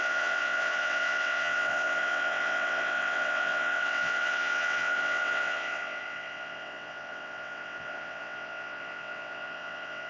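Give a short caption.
Handheld electric hot-air dryer blowing on wet watercolor paint, a steady motor whine over a rush of air.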